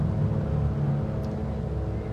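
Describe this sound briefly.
A steady, low, machine-like hum with an even pitched drone, like an engine or motor running nearby.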